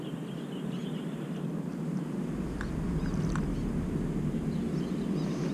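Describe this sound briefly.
Wind rumbling on the camera microphone.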